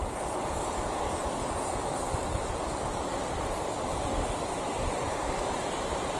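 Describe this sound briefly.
Gas torch jet burning with a steady rushing hiss as it plays on a coffee maker's burning plastic housing, which crackles.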